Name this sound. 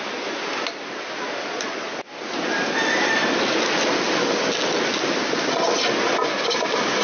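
hand plane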